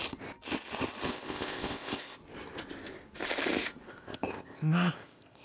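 Close-miked slurping of Shin Ramyun cup noodles, with bursts of noisy sucking and chewing. There is a brief hummed sound about four and a half seconds in, and then broth is sipped noisily from the paper cup near the end.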